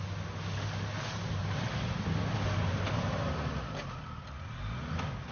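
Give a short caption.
Land Rover Defender engine working hard under load as the vehicle pushes through deep snow with its wheels throwing snow.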